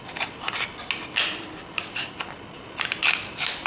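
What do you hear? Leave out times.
Sig Sauer Mosquito pistol's slide, with its recoil spring and guide rod, being fitted back onto the frame: a string of short clicks and scrapes of the parts.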